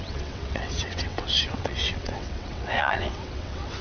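A man whispering in a few short hushed bursts, the loudest about three seconds in.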